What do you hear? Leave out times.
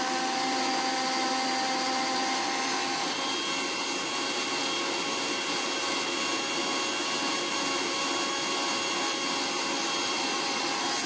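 Bajaj Rex 500 mixer grinder running, its stainless-steel jar grinding dried tulsi (holy basil) leaves to powder: a steady motor whine over a noisy grinding hiss.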